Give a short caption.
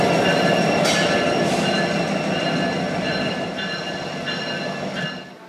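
Train cars rolling past at close range, a steady rumble with a high, steady wheel squeal and a few sharp clacks.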